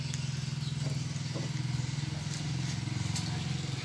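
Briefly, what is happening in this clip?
Motorbike engine running steadily.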